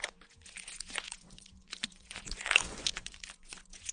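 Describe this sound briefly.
Close-miked ASMR scratching and rubbing on the microphone: a dense, continuous crackle of small clicks and crinkles.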